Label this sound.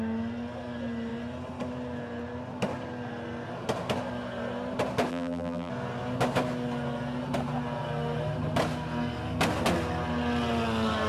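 race cars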